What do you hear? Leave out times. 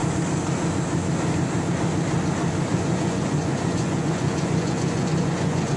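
Diesel locomotive running steadily while the coupling and brake hoses to the carriage are worked on.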